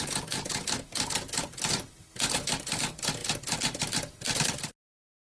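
Typewriter typing: a fast, uneven run of key strikes with a brief pause about halfway through, stopping abruptly about four and a half seconds in.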